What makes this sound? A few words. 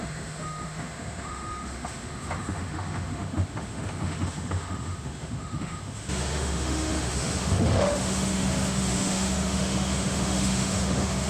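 excavator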